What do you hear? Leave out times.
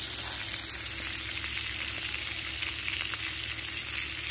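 Burgers, hot dogs, sausages and onions sizzling over charcoal on a cast-iron Lodge Sportsman grill and in a skillet of hot grease.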